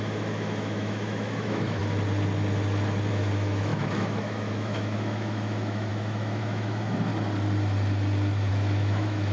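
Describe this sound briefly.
Case backhoe loader's diesel engine running steadily at a loud level, with a deep hum.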